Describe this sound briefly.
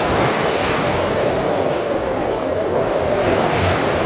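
Atlantic surf breaking and washing up a sandy beach, a steady rushing noise.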